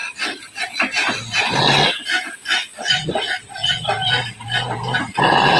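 Dogs making short, irregular low vocal noises in quick succession, with a louder burst near the end.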